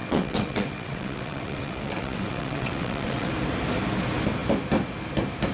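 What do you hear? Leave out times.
Kitchen knife knocking and cutting on a plastic cutting board as a rockfish fillet is trimmed.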